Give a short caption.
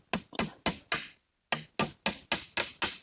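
Hammer driving nails into a bamboo frame.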